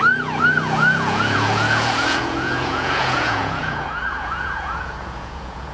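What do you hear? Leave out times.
Emergency vehicle sirens.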